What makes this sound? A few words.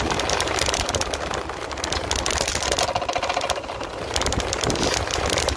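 wind noise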